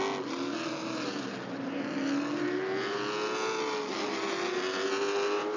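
Late model stock cars' V8 engines running together at caution pace. Several engine notes overlap, each slowly rising and falling in pitch as the cars pass.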